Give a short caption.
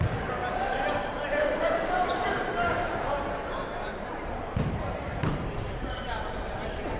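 A basketball bouncing on a hardwood gym floor against a steady, echoing chatter of players and spectators.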